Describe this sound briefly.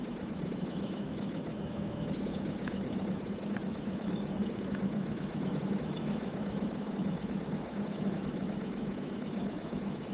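Insects trilling in a steady high, continuous chirr that breaks off briefly a few times.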